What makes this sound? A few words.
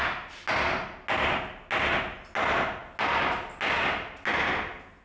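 hammer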